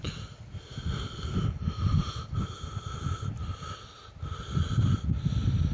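Tecsun PL-380 shortwave receiver tuned between stations near 12 MHz: static and crackle, with a faint signal tone that pulses on and off about once a second as the dial steps down.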